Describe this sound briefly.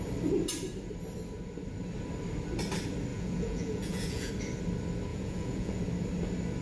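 Steady rumble of a teppanyaki grill station.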